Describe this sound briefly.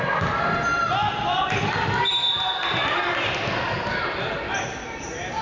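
A basketball bouncing on a hardwood gym floor during play, with many voices of players and onlookers echoing in the large hall. A few high-pitched held tones cut through.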